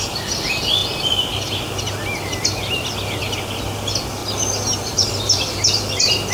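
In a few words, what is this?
songbird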